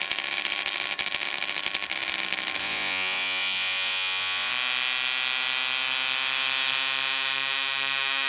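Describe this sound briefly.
Engines and rotors of two Aerovel Flexrotor VTOL drones running on the ground, a steady buzz with a fine rattle.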